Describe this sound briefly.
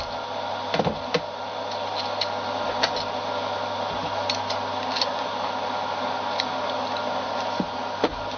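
Scattered small metallic clicks and clinks of a hex key, bolts and plastic Turgo cups being fitted to a drilled stainless steel disc, over a steady machine hum.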